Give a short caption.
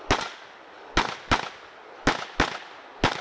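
Dozens of 9mm pistol shots from a CZ 75 SP-01 Shadow fired in a rapid practical-shooting stage, mostly in fast pairs with short pauses between strings. There are a few stretches of rushing noise between the strings.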